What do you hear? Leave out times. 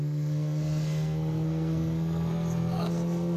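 Skoda Felicia 1.3 MPi four-cylinder engine, heard from inside the cabin while driving.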